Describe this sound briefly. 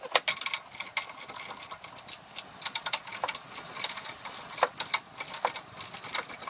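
Irregular metallic clinks, clicks and knocks as the steel control lever, linkage bracket and bolts of a tow-behind broadcast spreader are handled and fitted by hand.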